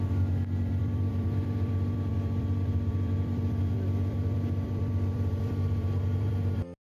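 Engine of an amphibious Duck Tour vehicle running steadily, heard loud from on board. The sound cuts off abruptly near the end.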